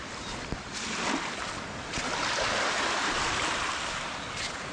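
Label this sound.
water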